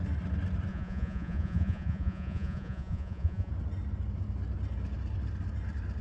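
Diesel freight locomotives running steadily, a deep low rumble, with a steady hum that drops away about two and a half seconds in.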